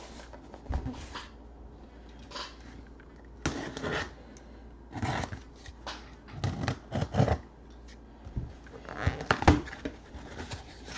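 Hands handling and turning a sealed corrugated cardboard case: irregular rustling and scraping of skin and cardboard, with a couple of dull knocks as the case bumps or is set on the table.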